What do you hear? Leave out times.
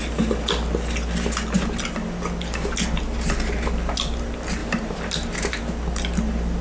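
A person chewing a mouthful of food, with soft wet mouth clicks and smacks at uneven intervals, over a steady low electrical hum.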